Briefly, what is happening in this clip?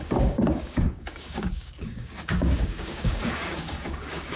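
Packaging being handled: plastic wrap rustling, foam packing blocks and cardboard scraping as a mini-split indoor unit is lifted out of its shipping box, with several dull thumps as it is shifted and set down.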